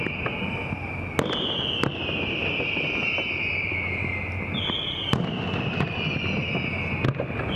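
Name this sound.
fireworks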